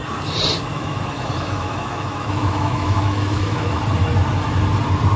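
Hoover DXOA69HC3B front-loading washing machine running at the start of its wash cycle, a steady mechanical hum with a faint hiss that grows a little louder about two and a half seconds in.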